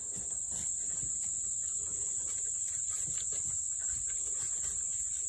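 A steady, high-pitched insect chorus, with irregular rustling and crunching of footsteps in dry leaf litter.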